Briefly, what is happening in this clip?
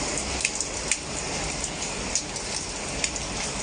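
Steady rain falling on plant leaves, with many separate drops ticking through the hiss.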